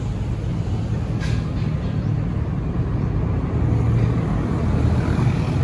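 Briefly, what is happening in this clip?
Outdoor urban background noise: a steady low engine rumble.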